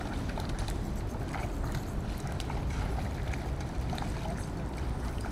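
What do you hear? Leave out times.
Outdoor background: a steady low rumble, with a few faint light clicks and faint snatches of distant sound.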